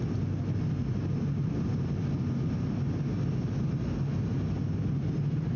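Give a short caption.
Cabin drone of an ATR 42-600's turboprop engines and propellers on final approach: a steady low hum with a faint high whine, swelling slightly late on as the power changes.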